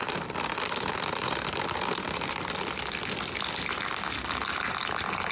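Water pouring from a small cow-shaped pitcher into a plastic zipper bag: a faint, steady trickling splash.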